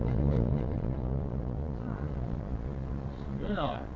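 Boom of a distant explosion at a burning bayside industrial plant: a sudden low rumble that sets in abruptly and rolls on for several seconds, slowly easing.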